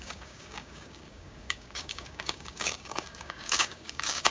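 Magazine paper crackling and rustling in the hands as a cut-out figure is handled, in irregular short crackles starting about one and a half seconds in.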